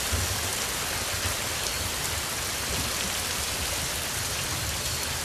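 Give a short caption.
Steady rain falling.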